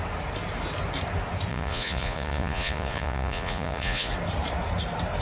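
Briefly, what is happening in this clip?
A square of origami paper being folded and creased by hand: soft rustling with a few sharp, short crinkles as the folds are pressed, over a steady low hum.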